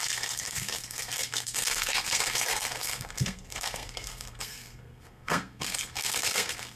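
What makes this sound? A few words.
card pack wrapper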